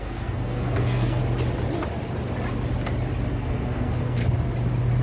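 Steady low hum inside a Kawasaki–Nippon Sharyo C751B MRT train car standing at a platform with its doors open. A few faint clicks are scattered through it, with a sharper click about four and a half seconds in.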